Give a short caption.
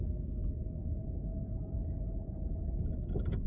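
Low, steady rumble of a car driving slowly, heard from inside the cabin.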